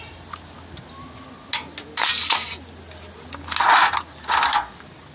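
Salut medium-format camera mechanism worked by hand at its side winding and shutter-speed knob: three sharp mechanical clicks a little over a second in, then two short noisy mechanical bursts near the end.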